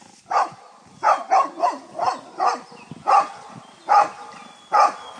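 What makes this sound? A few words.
dog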